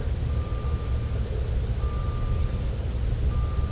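Steady low background rumble, with a faint thin tone that sounds three times, about a second each.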